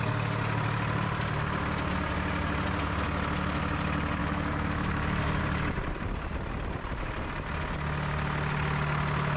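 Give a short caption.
Detroit Diesel 3-53T three-cylinder two-stroke turbocharged diesel idling steadily, warming up after a cold start at about freezing. The idle hunts slightly, which the owner puts down to an unlocked lock nut on the governor buffer screw.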